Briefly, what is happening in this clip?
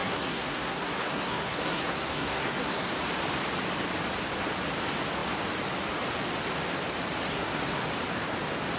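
River water rushing and churning over rock ledges and through a rock channel.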